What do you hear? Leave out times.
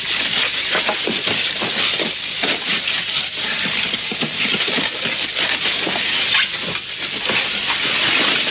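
Steady crackling and rustling of collapsed wooden rubble, dense with small cracks, knocks and scrapes as someone pushes and crawls through the broken beams.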